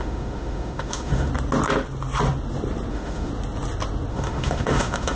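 Plastic CD jewel case handled and turned over on a tabletop, making a few sharp clicks and taps: two about two seconds in and two more near the end.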